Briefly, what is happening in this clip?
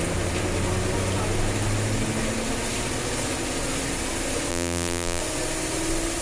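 Chicken curry in coconut milk boiling hard under a glass lid, a steady bubbling hiss.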